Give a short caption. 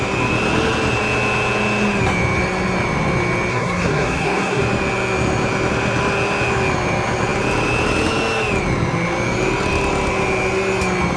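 Electric hand mixer running steadily, its beaters working a thick cream cheese frosting to beat out the lumps of unsifted confectioners' sugar. The motor whine dips briefly in pitch a few times.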